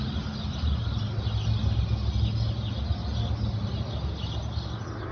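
HO-scale model freight train rolling along its track, a steady low rumble of wheels and motor, with faint quick high chirps over it.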